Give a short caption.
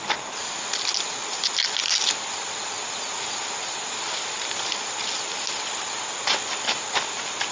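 Dry, stony soil crunching and scraping under a sandalled foot and bare hands as sugarcane cuttings are covered with earth.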